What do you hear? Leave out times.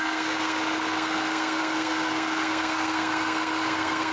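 Steady blowing hiss with a hum from a heating tool working on a brass tube joint of an antique curling iron for soldering.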